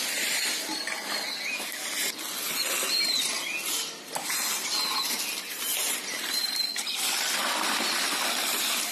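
Long-handled grass brooms sweeping and scraping over dirt and litter along a drain, uneven scratchy swishes that grow louder and denser near the end.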